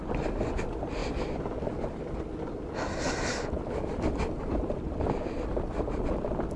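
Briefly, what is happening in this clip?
Wind buffeting the microphone and a scooter's tyres rolling over loose dirt and gravel on a slow, steep descent.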